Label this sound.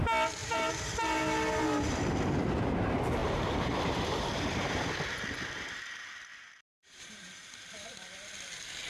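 toy train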